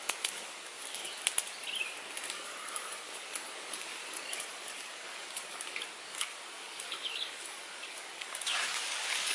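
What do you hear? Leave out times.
Small open wood fire crackling, with scattered sharp pops and clicks over a steady outdoor hiss, and a few short bird chirps.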